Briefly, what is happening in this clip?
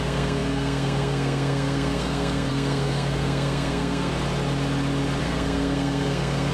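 Commercial zero-turn mower's air-cooled engine running steadily while mowing grass, at an even pitch with no revving.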